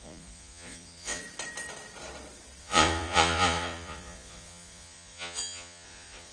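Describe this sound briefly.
Metal clanks and knocks from a crewman working on top of a steam tank locomotive's water tank, at the filler, getting ready to take on water.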